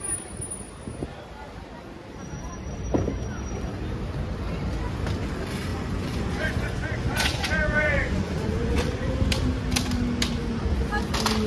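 Busy street ambience: a steady low traffic rumble with people talking nearby. In the second half come several sharp knocks and a low hum that slowly falls in pitch.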